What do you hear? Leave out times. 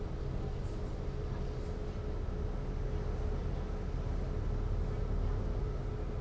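City bus engine running with a steady low rumble, heard from inside the cabin as the bus creeps along in traffic.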